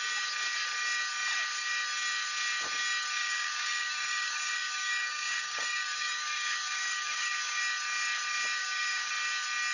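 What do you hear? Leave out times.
Wood lathe spinning a post oak pen blank while a skew chisel cuts it, sped up so it comes through as a steady high hiss with a fixed whine of several tones and faint scattered ticks.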